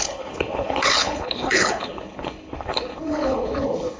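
A metal fork scraping and clinking against a ceramic plate as it twirls instant noodles, with about three sharp clinks in the first two seconds, over the softer mouth sounds of eating.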